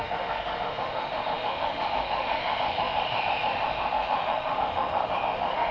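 Steady mechanical running noise of an HO-scale model steam locomotive, heard up close from the model itself: the hum and rattle of its motor, gearing and wheels on the rails.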